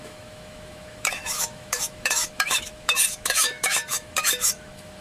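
Metal utensils scraping and clinking against a griddle pan as scrambled eggs are stirred into fried rice: a quick run of sharp scrapes and taps starting about a second in and stopping near the end, over a faint steady hum.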